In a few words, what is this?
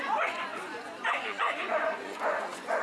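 dog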